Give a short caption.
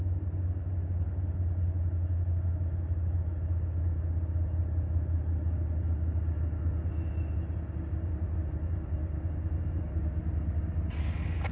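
Diesel locomotives of a Norfolk Southern freight train approaching: a steady low engine rumble that grows louder as the train nears.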